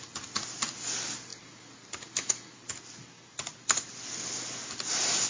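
Laptop keyboard being typed on: irregular sharp key clicks in short runs, with a soft hiss for about a second near the end.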